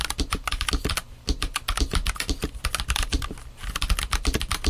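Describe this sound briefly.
Fast, continuous typing on a NuPhy Halo75 75% mechanical keyboard with Rose Glacier switches and PBT double-shot keycaps, run stock with stabilizers that still need tuning. The keystrokes come in a dense stream.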